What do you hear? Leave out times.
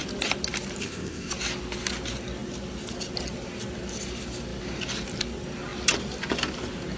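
A person chewing and biting into a sushi roll, with small wet mouth clicks and smacks scattered throughout, over a steady background hum.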